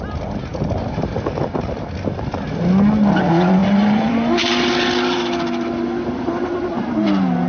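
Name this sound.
race car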